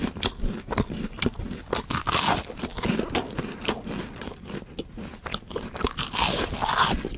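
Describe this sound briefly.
A marmot chewing on a plant stem.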